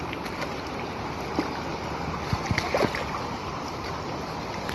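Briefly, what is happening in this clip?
Muddy floodwater rushing steadily across a flooded paddy field.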